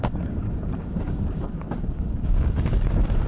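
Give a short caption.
Steam-hauled train running, heard from an open carriage window: a steady low rumble and rush of air with scattered clicks from the rail joints.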